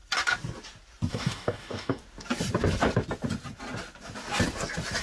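Handling noise while unpacking a vacuum cleaner: a metal-and-plastic handle tube knocking as it is set down on the hard floor, then cardboard rustling and scattered knocks as hands rummage inside the box.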